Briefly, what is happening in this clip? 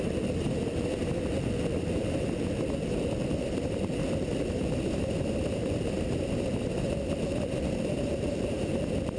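Porsche 911 cruising at a steady speed, heard through a camera mounted on its front hood: a loud, even rush of wind buffeting and road noise with a steady low drone, no revving or gear changes.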